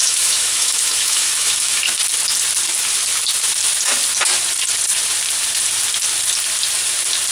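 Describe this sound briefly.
Okra and codfish fritters shallow-frying in hot oil at medium-high heat: a steady sizzle full of small crackles and pops.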